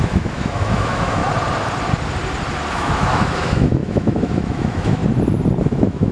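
Motor vehicle running on the street, its noise falling away about four seconds in, over wind buffeting the microphone with a choppy low rumble.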